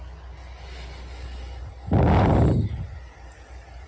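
A short, loud burst of rumbling noise, under a second long, about two seconds in, over a faint low steady hum.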